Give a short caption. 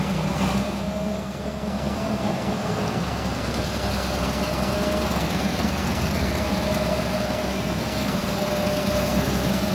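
Tractor engine idling steadily, with a thin whine that wavers a little in pitch.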